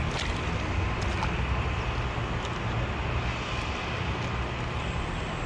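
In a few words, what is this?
fish splash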